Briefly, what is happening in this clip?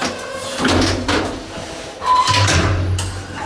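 Small elevator's doors working.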